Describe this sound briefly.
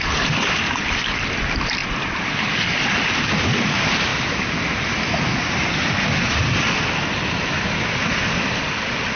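Small waves breaking and washing up over sand at the water's edge.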